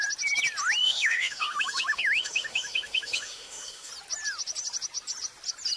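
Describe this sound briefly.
Many songbirds singing and chirping at once, densely overlapping: rapid trills of quickly repeated notes and short sliding whistled calls, keeping up without a break.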